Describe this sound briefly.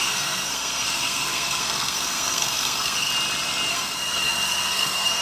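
Belt grinder running with a hardened steel knife blade held against the abrasive belt.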